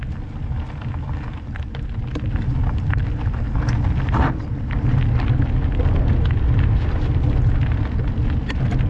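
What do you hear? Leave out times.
Electric mountain bike rolling fast down a loose gravel trail: tyres crunching over gravel, with steady wind rumble on the action-camera microphone. A few sharp knocks as the bike rattles over bumps.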